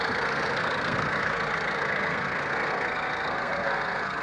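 Massey Ferguson 385 tractor's diesel engine running steadily.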